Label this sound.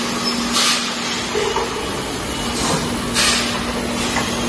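egg tray machine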